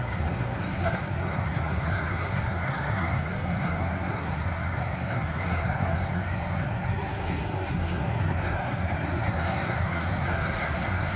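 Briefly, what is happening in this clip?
Yanmar HS2000 sugarcane harvester's 187 hp engine running steadily under load while it cuts, chops and elevates standing cane.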